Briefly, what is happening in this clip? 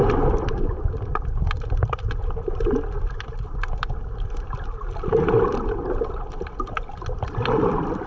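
Muffled sound of seawater recorded underwater.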